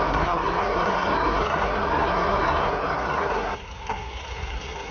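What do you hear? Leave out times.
1948 David Brown Cropmaster tractor's four-cylinder engine running on TVO, fading in and running steadily.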